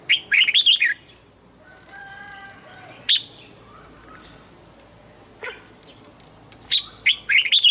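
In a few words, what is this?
bulbul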